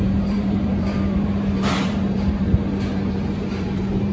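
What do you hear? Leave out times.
Steady low mechanical hum over a background rumble like motor traffic or machinery.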